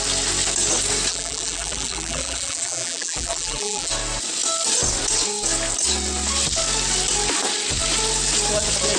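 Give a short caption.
Tomato-onion masala sizzling in a metal kadai while a perforated metal spatula stirs eggs into it, with frequent sharp clicks and scrapes of the spatula against the pan.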